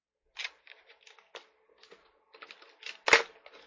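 Hands handling objects on a desk top: irregular clicks and taps, with one louder knock a little past three seconds in.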